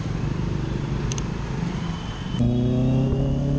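Petrol-station forecourt noise with vehicles running, then about two and a half seconds in, a Honda CBR650R's inline-four engine running at steady revs on the move through a loud full-system aftermarket exhaust. Its note drops a little near the end.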